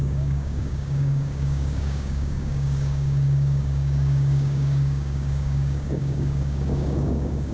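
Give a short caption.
Passenger ferry's engines running with a steady, deep drone, with water rushing in the wake and wind buffeting the microphone.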